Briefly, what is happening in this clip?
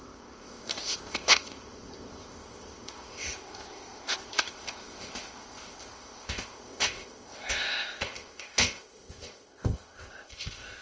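Scattered sharp clicks and knocks in a small, quiet room.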